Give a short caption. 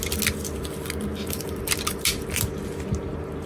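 Scattered sharp clicks and taps of small hand tools against phone parts during repair work, irregularly spaced, over a steady low hum.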